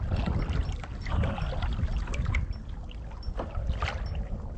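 Water sloshing around a sit-on-top kayak at sea over a low, steady rumble, with a few scattered light clicks and knocks from handling a spinning rod and reel.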